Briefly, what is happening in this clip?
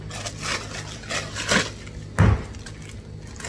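Plastic wrap crinkling and rustling in irregular bursts as it is peeled off a ball of pie dough.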